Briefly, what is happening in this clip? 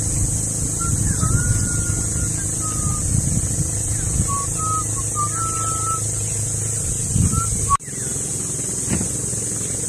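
A small engine running steadily at a low hum.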